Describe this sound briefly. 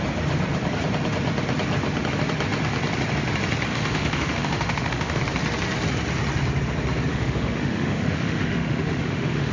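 A procession of classic motorcycles and Vespa scooters riding slowly past over cobblestones, many engines running together at low speed.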